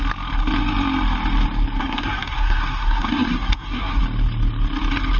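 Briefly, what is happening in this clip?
Enduro motorcycle engine running hard along a trail, revving up and easing off again and again as the throttle works over rough ground.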